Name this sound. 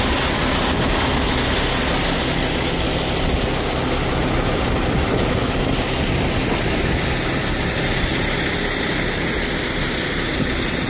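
truck engine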